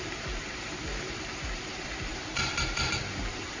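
Chorizo, onion and ginger frying in a hot pan, a steady sizzle. About two and a half seconds in comes a quick run of four sharp clicks.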